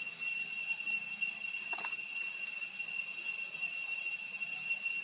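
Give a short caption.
Insects droning, one steady high-pitched tone with a fainter higher one above it, unbroken throughout, with a few faint clicks.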